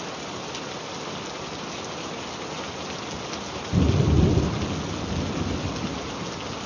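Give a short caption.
Steady rain falling.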